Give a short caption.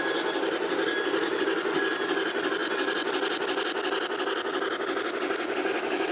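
Model steam train rolling steadily past on the layout track, wheels running and clicking over the rail joints.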